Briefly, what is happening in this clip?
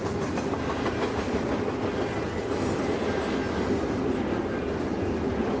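Double-stack intermodal container train rolling past close by: a steady rush and rattle of steel wheels on the rails, with clickety-clack over rail joints and a steady humming tone underneath.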